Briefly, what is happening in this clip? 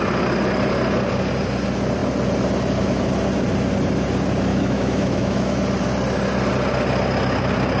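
Tractor diesel engine running steadily, driving a PTO-powered water pump, with a steady rush of water pouring from the wide discharge hose.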